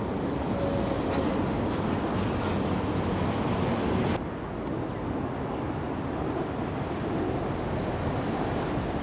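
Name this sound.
aircraft engine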